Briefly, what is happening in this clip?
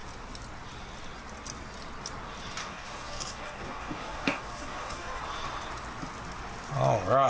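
Lamb chops sizzling on the hot grate of a Big Green Egg kamado grill with faint scattered ticks, over a steady low rumble.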